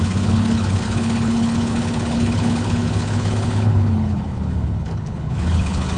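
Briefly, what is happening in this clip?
A 1957 Mack B85 fire truck's dual-ignition six-cylinder engine running steadily under way.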